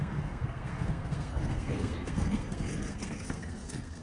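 City street ambience: a steady low rumble of traffic, with faint passing voices and a few light clicks in the second half.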